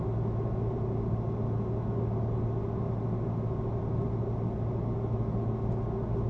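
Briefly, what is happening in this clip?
Airbus A330-300 cabin noise from inside the cabin during flight: a steady drone of the jet engines and rushing airflow, with a low hum and a couple of steady tones, unchanging throughout.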